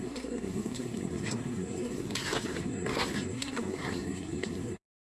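Wind rumbling on the camera microphone in an open field, with a faint steady high whine and scattered light clicks and rustles. It cuts off abruptly to silence about five seconds in.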